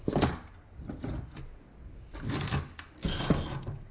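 Steel spring compressor being fitted onto a car's coil spring: a series of short metal clanks and rattles, the one near the end with a brief metallic ring.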